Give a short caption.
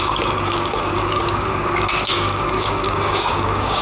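Close-miked chewing of braised pork hock and rice, with frequent small wet clicks from the mouth. Under it runs a steady background noise that is put down to strong wind outside.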